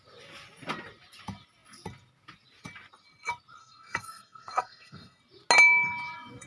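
Irregular light clicks and taps of a small knife slitting fresh okra pods over stainless steel plates, some with a short metallic ring. About six seconds in, a louder clink sets a steel plate ringing for about a second.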